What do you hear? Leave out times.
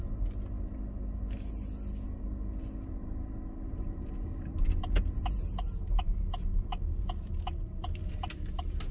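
Car engine and road rumble heard from inside the cabin while driving slowly, with a few scattered clicks.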